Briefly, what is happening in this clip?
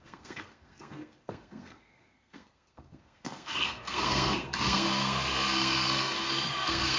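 Cordless drill boring a hole into a wooden post. A few light knocks come first.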